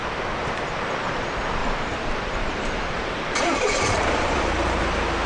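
A Volvo estate car driving slowly past on a narrow lane. About three seconds in there is a short sharp sound, followed by a steady low engine hum.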